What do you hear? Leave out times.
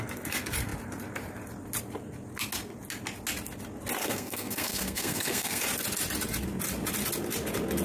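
A dog eating noodles from an aluminium foil tray.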